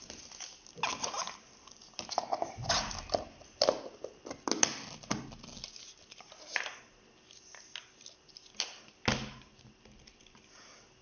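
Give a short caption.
Paper leaflet and toy packaging being handled.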